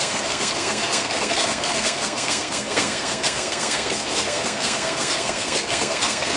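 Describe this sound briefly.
Several antique flywheel stationary gas engines running together: a steady mechanical clatter made of many rapid clicks.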